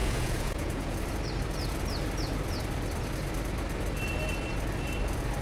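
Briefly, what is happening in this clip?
Steady low background hum and hiss of room and street ambience, with a bird chirping faintly.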